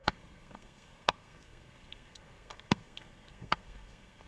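A small ball bounced hard and caught, four sharp smacks at uneven intervals of about one to one and a half seconds, with fainter taps between them.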